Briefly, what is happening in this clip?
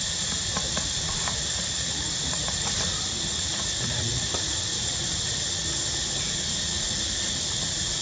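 Insects droning steadily at a high pitch.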